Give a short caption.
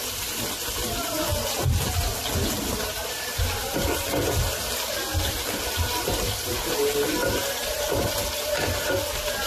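Chicken breast pieces sizzling steadily on a hot electric grill pan, a wet hiss as the meat gives off a lot of water. A few short clicks of the tongs against the pan as the pieces are turned.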